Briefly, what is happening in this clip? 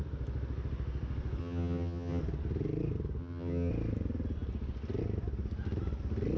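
Hanway Scrambler 250 motorcycle's single-cylinder, air-cooled four-stroke engine running steadily while the bike is ridden.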